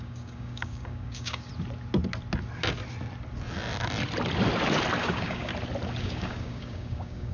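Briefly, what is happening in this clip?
A few sharp knocks.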